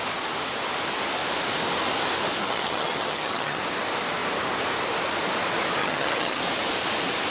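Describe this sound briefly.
Gusty wind blowing through leafy treetops ahead of an approaching storm: a steady rush of tossing leaves that swells with gusts several times.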